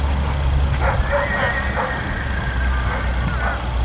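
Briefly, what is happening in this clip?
Horses whinnying, with distant voices and hoofbeats on turf.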